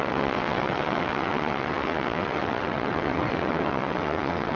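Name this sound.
ocean waves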